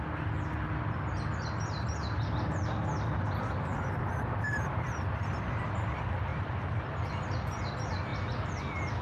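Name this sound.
birds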